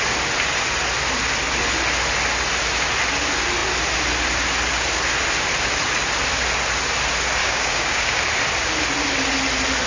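Indoor fountain's central water jet and ring of spray nozzles splashing down into its tiled pool: a steady, even rush of falling water.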